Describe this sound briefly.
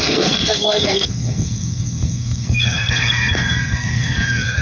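A steady, pulsing insect chorus of crickets or katydids with the soft, irregular hoofbeats of a Tennessee Walking Horse on dirt.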